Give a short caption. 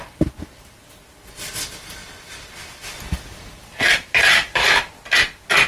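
A metal spoon scraping as it scoops and spreads plantain batter for tatale in a nonstick frying pan.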